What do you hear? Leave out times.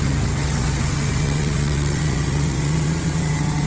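1999 Ford F-150's 4.2-litre V6 idling steadily on its own, with a slight shriek that the owner puts down to a throttle body in need of cleaning, and the exhaust sounding through a muffler due for replacement.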